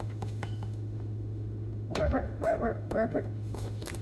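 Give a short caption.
Small plastic toys being handled and set down on a stone countertop, giving scattered light clicks and taps.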